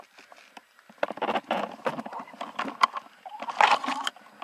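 Footsteps and rustling of clothing, gear and grass as the player moves forward, heard on a head-mounted camera. They come as an uneven run of knocks and scuffs starting about a second in, loudest near the end.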